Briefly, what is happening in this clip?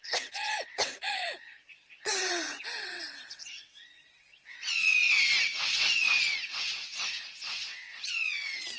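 Jungle ambience: birds calling in repeated falling whistles and chirps over a steady high hum.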